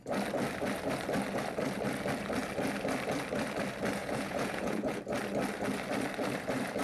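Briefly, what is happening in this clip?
Food processor chopping avocados with cocoa powder, sugar and almond milk. It gives a couple of short pulses.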